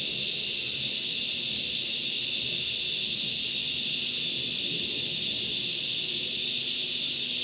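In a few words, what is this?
insects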